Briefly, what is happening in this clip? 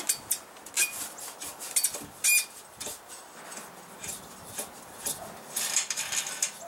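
Scattered metal clinks and taps as the thumb screws holding a kerosene heater's wick holder are worked loose and taken out, with the screwdriver and screws knocking against the heater's metal parts at irregular intervals.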